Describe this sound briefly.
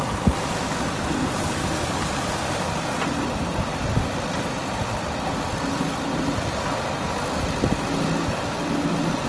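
JCB 3DX backhoe loader's diesel engine running steadily while the backhoe digs.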